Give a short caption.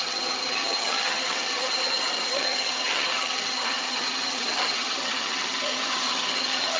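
Machine-shop machinery running steadily: an even, loud hiss with a thin, high, unchanging whine and a lower steady hum.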